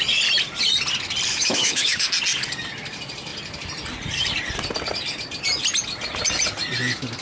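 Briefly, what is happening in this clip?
A cage full of budgerigars chattering and chirping, many birds at once, with scattered sharp calls.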